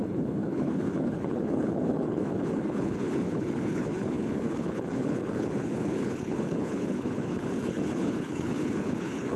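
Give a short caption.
Yamaha R1's crossplane inline-four engine running hard at racing speed, with wind rush on the microphone.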